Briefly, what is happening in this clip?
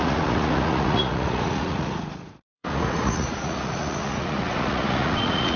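Dense city road traffic heard from within the moving stream: a steady mix of motorcycle, auto-rickshaw and car engines with tyre noise.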